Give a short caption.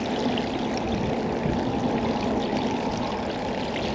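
Bicycle tyres rolling through shallow standing water on a flooded path, a steady splashing swish.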